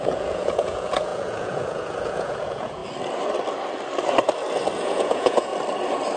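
Skateboard wheels rolling on smooth concrete: a steady rumble broken by a few sharp clicks and knocks.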